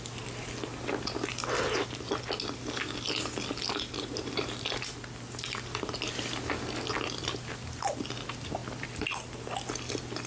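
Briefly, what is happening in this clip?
Close-miked chewing of a mouthful of chili cheese fries: a continuous run of small crackling clicks and mouth noises. A steady low hum runs underneath.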